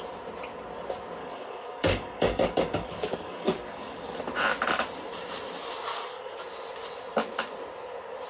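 Paintbrush being cleaned: a quick run of five or six sharp knocks about two seconds in as the brush is knocked against a hard edge. A short rubbing sound follows in the middle, and there is one more knock near the end.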